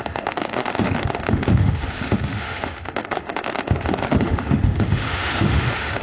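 Fireworks display in full barrage: aerial shells bursting in rapid, overlapping bangs and booms, easing off briefly about two and a half seconds in before building again.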